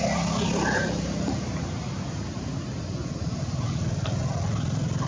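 Steady low drone of a running engine, with a few faint short high sounds about half a second in.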